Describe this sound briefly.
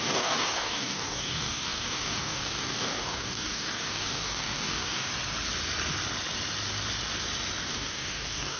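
Water spraying from a garden hose nozzle onto an air-conditioner evaporator coil, rinsing foaming coil cleaner out of the fins: a steady hiss and splatter.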